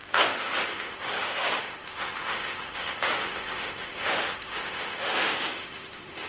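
Clear plastic bag crinkling and rustling as a cap is pulled out of it by hand, in irregular crackles that die away near the end.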